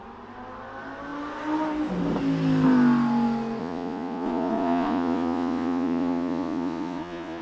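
Lamborghini Huracán EVO's 5.2-litre naturally aspirated V10 accelerating hard past. The revs rise, then drop sharply in pitch a little after one and a half seconds in. The engine is loudest about two and a half seconds in, then the revs climb steadily again as it pulls away.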